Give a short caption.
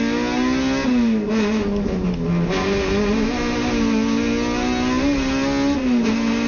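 Honda Civic race car's engine heard from inside the cabin, pulling hard with its pitch climbing steadily and dropping sharply at each gear change.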